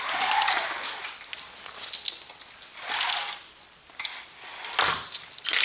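Horizontal window blinds being handled: the slats rattle and clatter in several short bursts, with a sharp clack near the end.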